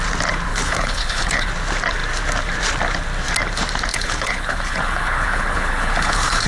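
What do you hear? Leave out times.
Airsoft gunfire.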